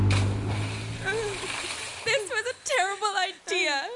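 A car's low engine hum as it drives through a puddle and throws up a loud splash of water lasting about two seconds. Then, from just past halfway, a voice makes short wordless cries that rise and fall in pitch.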